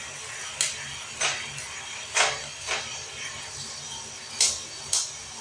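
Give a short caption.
Coffee beans cracking in the drum of a home-built prototype roaster near a dark roast.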